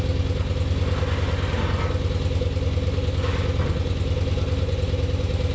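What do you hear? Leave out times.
Grove Stevedore mobile crane's propane-fuelled Onan engine idling steadily, with a few short scuffs and clatters over it.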